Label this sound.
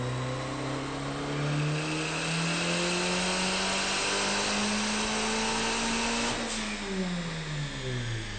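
car engine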